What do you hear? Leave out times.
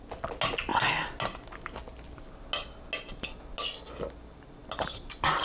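A ceramic soup spoon clinking and scraping in a bowl as the last of the soup is eaten, with short slurps from the bowl.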